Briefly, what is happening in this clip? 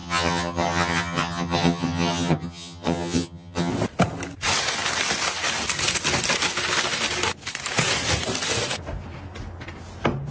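Plastic-wrapped packs of wet wipes and steam eye mask sachets being handled: packaging crinkling and rustling, with many small knocks and scrapes as items are set into wire baskets.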